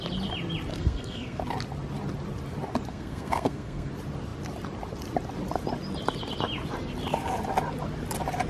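Dog gnawing and licking a frozen dog-ice treat close to the microphone: irregular crunching and smacking clicks.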